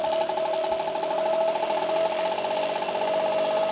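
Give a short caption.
Engine of a large-scale RC Pitts Special biplane model running steadily at idle on the ground.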